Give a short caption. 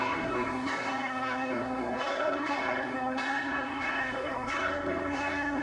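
Orthodox monastery church bells ringing a continuous peal: several bells of different pitches are struck in quick succession, each left ringing on.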